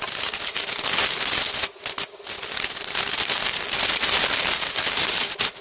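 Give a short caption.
Newspaper rustling and crinkling as it is unwrapped by hand from small eggs, going in stretches with a few brief pauses.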